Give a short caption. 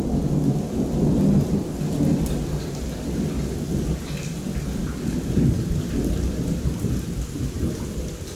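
Thunder from a close storm rumbling and slowly dying away over steady falling rain.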